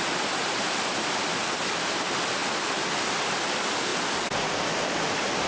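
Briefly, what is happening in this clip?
Mountain stream cascading over boulders: a loud, steady rush of falling water, its tone shifting slightly a few times.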